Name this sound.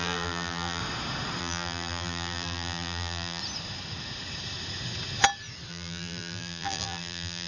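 gas stove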